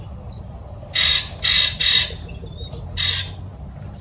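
A bird's harsh calls: three in quick succession about a second in, then one more near the end.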